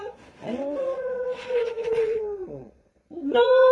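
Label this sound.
dog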